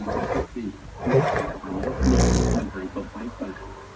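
A man's voice making wordless sounds, with a loud, rough, low growl-like vocal sound about two seconds in that lasts about half a second.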